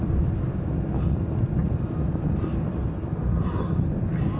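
A vehicle engine running with a steady low rumble.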